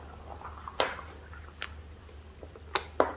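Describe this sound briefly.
Thick slime full of M&M's candies being squeezed, stretched and kneaded by hand: irregular sticky squelches, pops and clicks.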